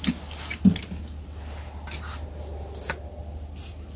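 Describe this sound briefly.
A spoon stirring and scraping through rice soaking in water in a bowl as the rice is washed.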